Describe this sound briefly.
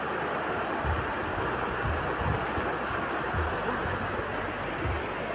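Hill river rushing steadily over rocks, with a few short low thumps on the microphone.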